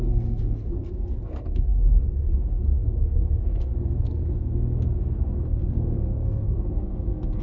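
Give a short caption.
Inside the cabin of a 2014 Infiniti QX60 on the move: a steady low roar from the drivetrain, with faint whining tones that drift slowly up and down with road speed. It is the noise of the transfer case, which the inspector puts down to it running low on fluid through leaking seals.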